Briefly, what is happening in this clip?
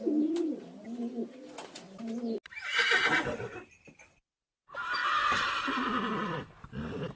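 A run of farm-animal calls.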